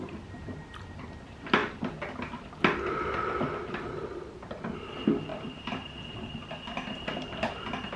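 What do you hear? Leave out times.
Toy Miele Softtronic washing machine by Klein running a small wash: its plastic drum and the load clack and rattle irregularly.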